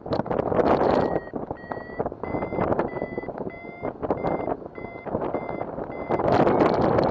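Paragliding variometer beeping its climb tone, short high beeps about two a second: the glider is rising in a thermal. Heavy wind noise on the microphone runs underneath, loudest at the start and again near the end.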